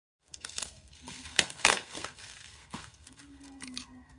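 Plastic wrap and bubble wrap crinkling and tearing as it is cut off a cardboard box with a knife, with two sharp snaps about two seconds in.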